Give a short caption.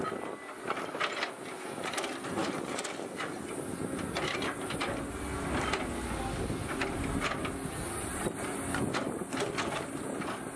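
Diesel engines of a Cat 320D excavator and a tipping dump truck running, with a steady hiss and many short knocks and clatters throughout.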